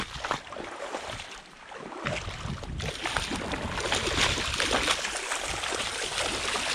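Flowing stream water rushing steadily, with wind buffeting the microphone in uneven low gusts.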